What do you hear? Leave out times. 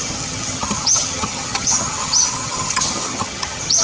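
Birds chirping in the trees.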